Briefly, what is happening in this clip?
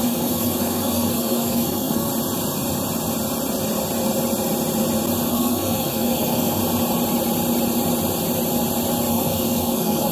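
Pressure washer surface cleaner spinning over wet concrete: a steady spray hiss with the pressure washer's engine and pump running underneath.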